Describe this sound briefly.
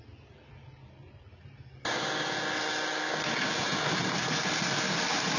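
After a faint low hum, a sudden cut to engine noise with a rushing sound.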